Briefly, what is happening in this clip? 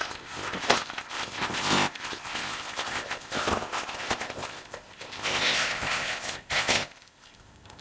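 Plastic poly mailer and packaging crinkling and rustling as a package is opened by hand and its contents pulled out.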